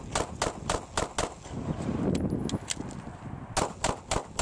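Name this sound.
pistol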